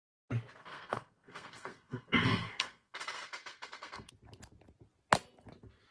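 Handling noise: a run of irregular clicks and rattles with a dense patch of rapid clicking, and a single sharp knock about five seconds in.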